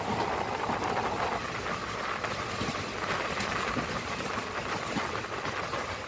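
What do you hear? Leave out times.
Running noise of an Indian Railways passenger train heard from inside a moving coach: a steady rush of wheels on rail and passing air.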